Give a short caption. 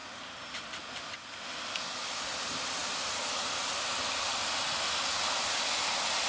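FS E.646 electric locomotive running light, approaching and passing at low speed.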